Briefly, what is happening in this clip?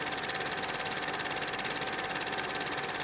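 Steady mechanical whirring over an even hiss, with a constant mid-pitched hum that never changes.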